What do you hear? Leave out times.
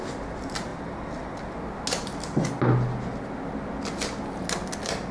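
Paper pattern pieces and drafting tools being handled on a table: scattered paper rustles, taps and clicks.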